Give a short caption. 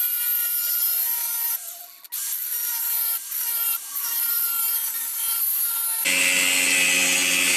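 Cordless angle grinder with a thin cut-off disc running against a steel blade, cutting out and shaping a knife blank.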